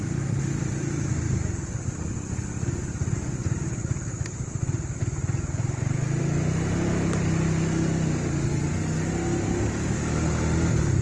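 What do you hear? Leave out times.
Motorcycle engine running as it is ridden over a rough dirt track, its pitch rising and falling with the throttle.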